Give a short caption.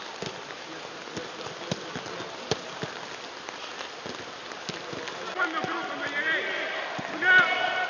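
Steady rain falling.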